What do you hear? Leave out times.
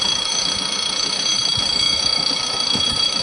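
A level-crossing warning ringer sounds steadily throughout, with several high tones held unchanged. Beneath it the SNCF 140 C 314 steam locomotive approaches.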